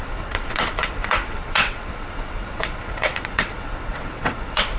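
Sharp, irregular clicks and taps of hands handling the Artec EVA 3D scanner's plastic housing and its USB cable plug while seating the connector, about seven in all.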